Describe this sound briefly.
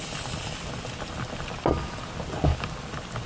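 Rice porridge simmering softly in an aluminium foil pan.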